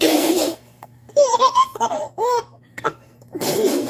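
Laughter: a short breathy burst, then a run of high-pitched laughing syllables, each rising and falling, about a second in, and another breathy burst near the end.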